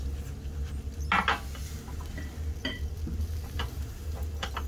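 A frying pan and utensils knocking against each other and the camping stove: two sharp knocks about a second in, then a few lighter clicks, over a steady low hum.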